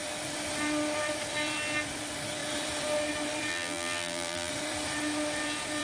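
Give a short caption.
CNC router spindle running as its bit carves a relief pattern into wood: a steady whine over cutting noise, growing louder and softer from moment to moment.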